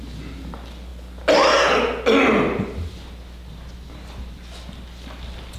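A person coughing twice in quick succession, loud and sudden, about one and a half seconds in, over a steady low room hum.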